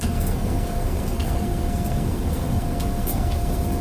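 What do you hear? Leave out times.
Cabin noise of an AVE Series 103 electric high-speed train running at speed.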